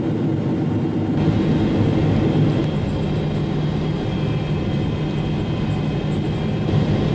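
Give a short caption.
Airliner cabin noise inside a Boeing 777-300ER: a steady rumble of engines and airflow with a low drone.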